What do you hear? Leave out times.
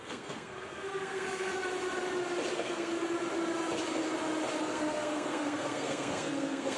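Type E metro train arriving at the platform: wheels rumbling on the rails and the traction motors whining, the whine falling in pitch as the train slows.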